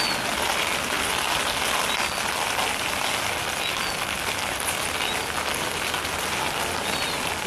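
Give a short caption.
Steady rain falling and pattering on wet surfaces, a dense even hiss of drops. A few short high chirps sound now and then.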